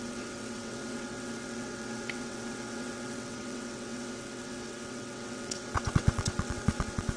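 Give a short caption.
Steady electrical hum, with three spells of rapid rattling and swishing as a plastic gold pan holding water and black sand concentrate is shaken by hand.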